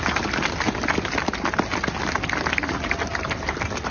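A crowd applauding: many hands clapping steadily.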